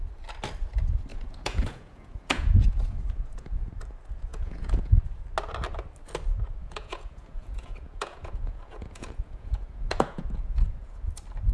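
Irregular clicks, taps and knocks of a screwdriver prying and scraping at a hard plastic device housing, with dull thumps as the housing is handled on the bench.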